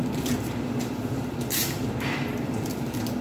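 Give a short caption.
Plastic water bottle being handled and its cap twisted open, giving a few short hissy crackles over a steady low hum.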